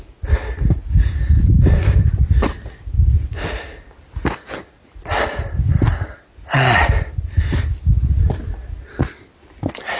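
A man breathing hard and gasping while climbing a steep trail at high altitude, with uneven panting breaths and one louder voiced gasp about six and a half seconds in. Short scuffs of footsteps or the pole are heard between breaths.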